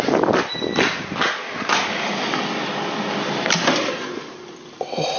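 Footsteps and handling knocks on a hard tile floor, then a sharp click as an air fryer basket is pulled open.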